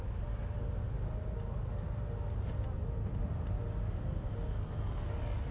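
Steady low road and engine rumble of a vehicle driving through city traffic, with a brief hiss about two and a half seconds in.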